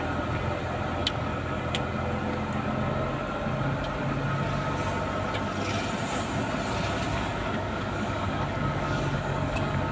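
A small vehicle's engine running under way with road noise, heard from inside the cab. The steady engine note shifts about three and a half seconds in, and two brief sharp clicks come about one and a half seconds in.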